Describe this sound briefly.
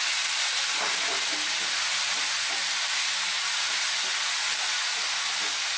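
Ginger, garlic and onion paste sizzling in hot oil in a frying pan as it is fried until brown, stirred with a spatula that scrapes lightly now and then.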